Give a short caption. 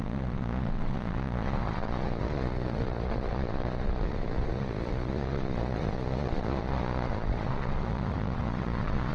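Steady rush of wind over the microphone of a camera mounted on a hang glider in flight, a constant roar that is strongest in the low range.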